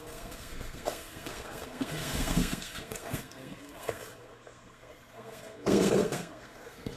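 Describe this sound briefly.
Cardboard shipping cases being opened and handled: flaps and boxes scraping and knocking at irregular intervals.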